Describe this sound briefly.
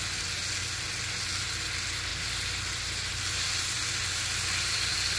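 Sliced onions sizzling as they fry in a HexClad hybrid pan over a gas burner.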